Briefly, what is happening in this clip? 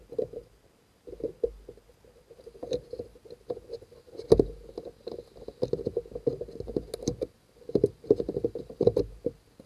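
Irregular knocks, clicks and rubbing of plastic and metal parts being handled and fitted, as a car radiator and its plastic fan shroud are worked back into the engine bay.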